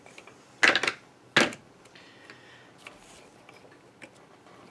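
Two sharp knocks about a second in as a screwdriver and the plastic drill housing are handled on a worktable, then a few faint clicks as a screw is turned by hand into the plastic housing.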